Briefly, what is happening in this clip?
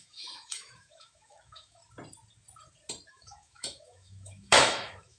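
Steel cleaver chopping thin dry sticks on a round wooden chopping block.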